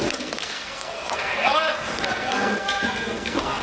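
Players' shouts and calls during an inline hockey game, with one call held steady for about a second past the midpoint, over sharp clacks of sticks and puck on the rink floor.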